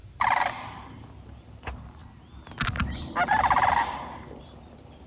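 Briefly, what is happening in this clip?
Canada goose calling.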